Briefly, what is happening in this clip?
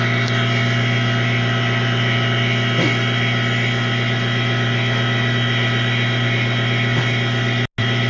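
Electric drive of a HOHM driving-school cutaway model car running its see-through engine and drivetrain.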